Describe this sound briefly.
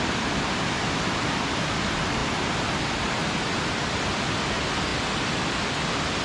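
Waterfall: falling water rushing in a steady, even hiss.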